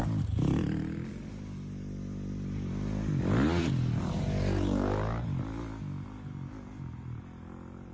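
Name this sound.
dirt bike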